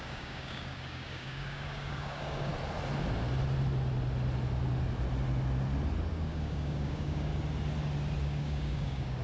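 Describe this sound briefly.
Jeep Wrangler engine running as the 4x4 drives along the beach through the edge of the surf.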